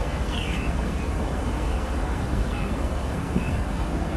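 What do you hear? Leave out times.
Small birds chirping: a few quick falling chirps.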